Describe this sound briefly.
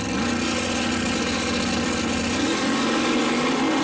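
Fox-body Mustang drag car's engine held at steady revs on the starting line.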